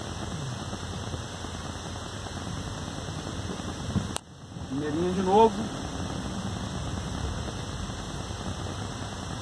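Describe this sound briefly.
Steady low noise of a Volkswagen car idling in neutral, heard from inside the cabin.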